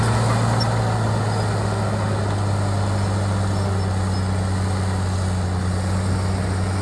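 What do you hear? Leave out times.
Heavy diesel engine of earthmoving machinery running hard under load.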